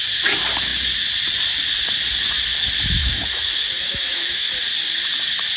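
Steady high-pitched insect chorus, with a brief low thud about three seconds in.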